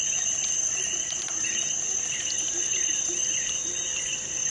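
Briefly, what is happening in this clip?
Insects chirping: a steady high trill with rows of short, rapidly repeated chirps, like crickets.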